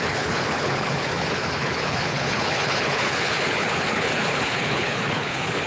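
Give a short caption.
Seawater rushing and churning steadily as it floods a bulk carrier's cargo hold to take on heavy ballast.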